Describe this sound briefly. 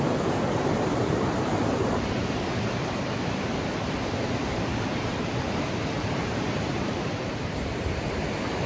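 Mountain stream rushing over rocks and small cascades: a steady hiss of running water, changing abruptly in tone a few times.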